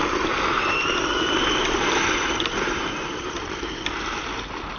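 Electric drive of a PXtoys 9200 Piranha 1/12 RC truggy whining as it runs over gravel, with the pitch climbing for a stretch about a second in as it speeds up. A sharp click comes right at the start, and the sound eases off near the end.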